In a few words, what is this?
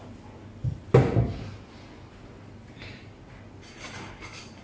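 dishes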